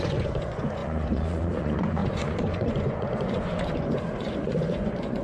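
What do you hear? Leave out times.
Fighting and landing a fish from a plastic fishing kayak: the fishing reel cranking, with knocks and bumps against the hull and splashing water.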